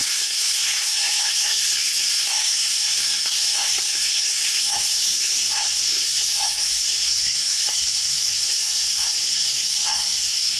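A slice of pork frying in hot cooking oil in a wok: a steady sizzle with scattered small pops.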